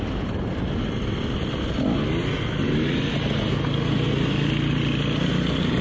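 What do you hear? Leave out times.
Dirt bike engine running close by, revving up and easing off again and again so its pitch rises and falls.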